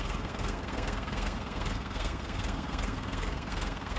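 Heavy vehicle engine running with a low rumble and a regular pulse of about two or three beats a second.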